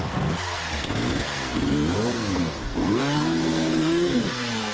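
Motorcycle engine revving in short throttle blips, its pitch rising and falling about once a second, then climbing and holding higher for over a second before dropping off near the end.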